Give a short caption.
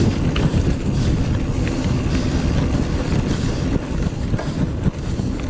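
Wind buffeting the microphone of a camera riding on a moving mountain bike, over a steady low rumble and rattle of the tyres rolling on hard-packed dirt.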